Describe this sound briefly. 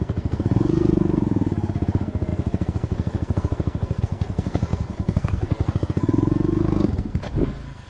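Dirt bike engine running close by, its firing pulses speeding up and slowing down as the throttle is worked.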